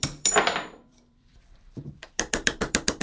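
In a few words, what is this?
hammer and punch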